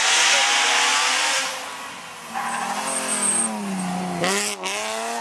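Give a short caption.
BMW E36 rally car at full stage pace.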